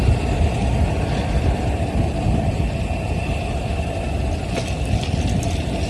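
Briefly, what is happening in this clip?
Steady low rumble of wind and road noise on the microphone of a city bicycle being ridden.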